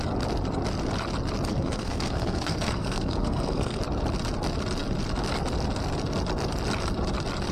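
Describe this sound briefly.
Wind buffeting the microphone of a moving rider: a loud, steady rumble and hiss with no clear pitch.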